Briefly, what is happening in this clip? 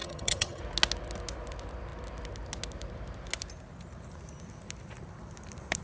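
Wood campfire burning in a metal fire ring, crackling steadily with scattered sharp pops from the logs.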